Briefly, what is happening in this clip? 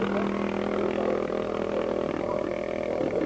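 Motorcycle engine running at steady revs.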